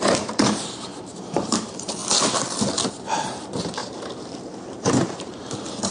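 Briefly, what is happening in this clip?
Corrugated cardboard box flaps being pulled open and folded back: irregular scraping and crinkling of cardboard, with a few sharper knocks.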